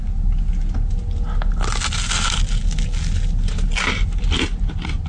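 Someone biting into and chewing a crisp toasted cheese sandwich: irregular crunches of the toasted bread, the strongest about two seconds in and a few more later, over a steady low hum.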